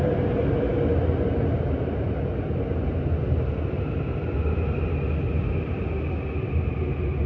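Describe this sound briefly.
Korail-run Seoul Subway Line 3 train pulling into an underground station platform and slowing. A steady low rumble of wheels on rail fades slowly, with faint motor whine tones that drift slightly lower as it brakes.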